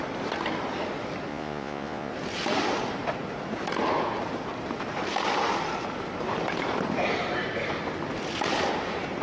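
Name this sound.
tennis ball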